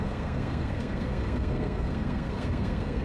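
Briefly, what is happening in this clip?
Kashima Rinkai Railway 6000 series diesel railcar running along the line, heard from inside the passenger cabin: a steady, loud mix of engine and wheel-on-rail noise, heaviest in the low end.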